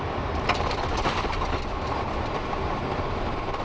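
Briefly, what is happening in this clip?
Boeing 747 landing rollout heard from the cockpit: a steady rumble of wheels on the runway and engine noise, with a few faint knocks as the aircraft slows and turns off.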